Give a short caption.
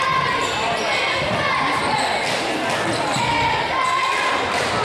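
Basketball game sound in a gymnasium: a ball dribbled on the hardwood court with repeated bounces, under continuous chatter and calls from the crowd and players, echoing in the hall.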